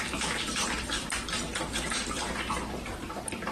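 A cat pawing at the water in a gravity-fed plastic pet water dish, making faint, irregular splashes and drips.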